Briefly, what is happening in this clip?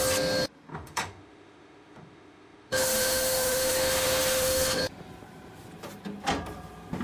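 Table saw running and ripping a pine board into thin strips, in two stretches with a short quiet gap between them. After some quieter handling sounds, a benchtop thickness planer runs, and its motor note drops as the strips feed in.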